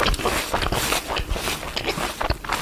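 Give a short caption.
Teeth and lips clicking and scraping on a hollow plastic toy corn cob in pretend biting.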